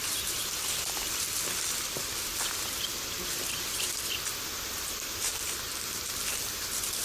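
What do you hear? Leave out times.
Outdoor bush ambience: a steady hiss with many scattered short clicks and ticks throughout.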